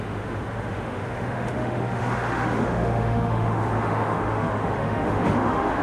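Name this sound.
engine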